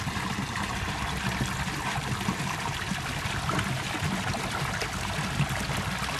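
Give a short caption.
Koi pond water trickling and running steadily.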